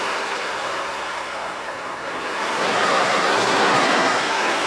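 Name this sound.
sea waves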